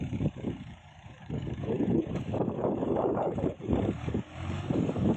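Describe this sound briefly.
Massey Ferguson 240 tractor's three-cylinder diesel engine labouring under load as it hauls a heavily loaded trolley through sand, revving up and down in long surges.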